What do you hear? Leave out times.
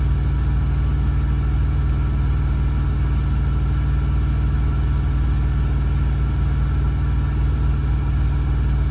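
Semi truck's diesel engine idling, a steady low hum heard from inside the cab.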